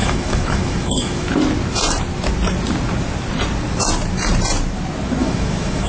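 Computer keyboard keys clicking in an irregular string of keystrokes as code is typed, with a steady faint low hum underneath.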